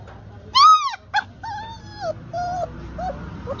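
Labrador puppy whining and yelping: one loud, high, arching yelp about a second in, a short yelp right after, then a string of shorter falling whimpers. It is complaining at being kept from its food bowl.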